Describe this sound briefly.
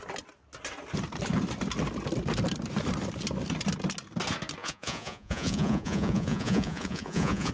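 Empty plastic drink bottles and aluminium cans clattering and crinkling as they are handled and dropped into a plastic tote, a dense run of clinks and rattles with short pauses.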